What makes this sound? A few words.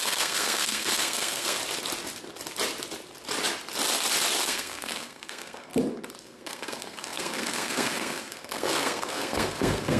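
plastic wrapper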